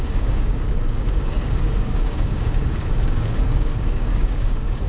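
A vehicle's engine running steadily while driving, a heavy low rumble heard from inside the cab.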